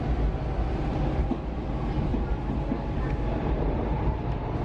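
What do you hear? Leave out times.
Steady rumble of a moving passenger train, heard from inside the car: wheels running on the rails and the car's body noise.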